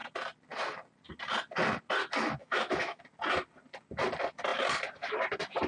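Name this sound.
posterboard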